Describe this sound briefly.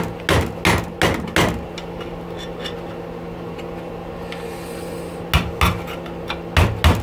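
Claw hammer striking a long steel punch, metal on metal, knocking apart a small electric pump motor clamped in a bench vise.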